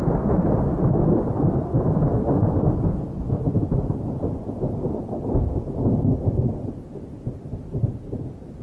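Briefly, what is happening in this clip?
Thunder.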